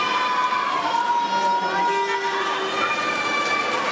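Spectators at an indoor pool cheering on racing swimmers with long, high, held shouts, several voices overlapping over the hall's background noise.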